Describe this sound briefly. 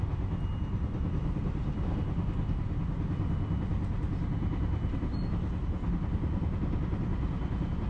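JR West 223 series electric train running at speed, heard from inside the KuMoHa motor car. Under the steady running noise is a rhythmic pounding from a flat spot on a wheel.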